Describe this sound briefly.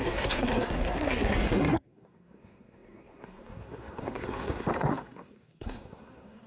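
Mountain bike rolling down a loose gravel and stone trail, tyres crunching over the stones with many small rattles and clicks.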